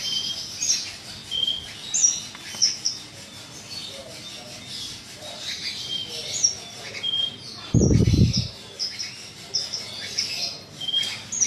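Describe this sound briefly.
Caged Branjangan Parva (a Horsfield's bush lark) singing: a long run of short, high chirps and squeaky notes, over and over.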